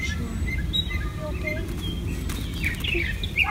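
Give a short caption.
Small birds chirping faintly in short, quickly bending high calls.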